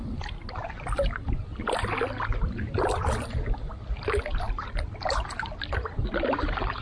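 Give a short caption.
Kayak paddle strokes dipping and splashing in calm water, with water dripping off the blades.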